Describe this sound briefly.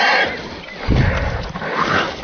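Hog dogs and a caught wild boar hog scuffling in thick brush: rough animal noises in short bursts.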